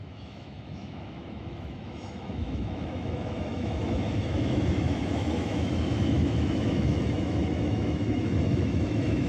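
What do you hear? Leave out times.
Metro Trains X'Trapolis electric suburban train approaching and running into the platform.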